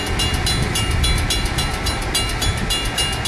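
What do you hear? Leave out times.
Safetran mechanical railroad-crossing bell ringing in fast, even strokes throughout.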